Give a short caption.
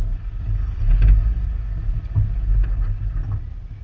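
Jeep crawling slowly over rough slickrock, a steady low rumble of engine and drivetrain with occasional sharp knocks scattered through it.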